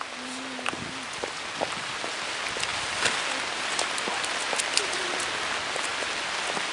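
Steady rain falling, an even hiss with many scattered sharp ticks of drops landing.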